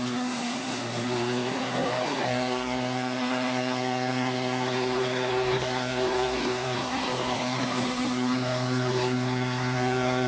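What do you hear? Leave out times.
Black & Decker MM1800 18-inch, 12-amp corded electric lawn mower running steadily as it is pushed across grass: an even motor hum of several steady tones over a constant hiss.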